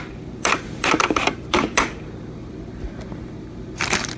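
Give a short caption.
Handling noise on the recording device's microphone.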